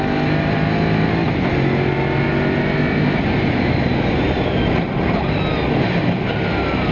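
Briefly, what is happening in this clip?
Lotus Esprit V8 race car's engine from inside the cockpit at racing speed, revving up through the gears in repeated steps.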